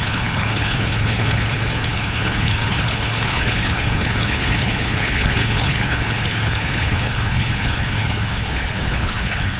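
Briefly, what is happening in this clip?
Yamaha Ténéré 700's parallel-twin engine running steadily under way, mixed with wind and tyre noise on a gravel road.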